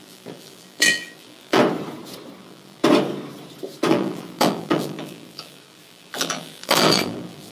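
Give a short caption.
A long steel bar struck and levered against a shaft fitting on the side of a Swaraj 8100 combine harvester, making about ten irregular metal knocks, each with a short ring.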